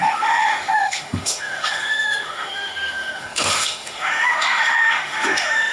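Roosters crowing in the background, with long drawn-out crows coming one after another. A single sharp knock about three seconds in.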